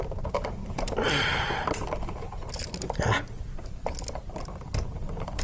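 Small irregular clicks and rustles of hands bending a bare copper ground wire around a screw terminal and handling a plastic electrical outlet, with a brief rustling hiss about a second in.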